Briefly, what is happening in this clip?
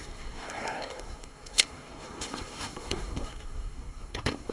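Rustling with a few scattered sharp clicks and knocks.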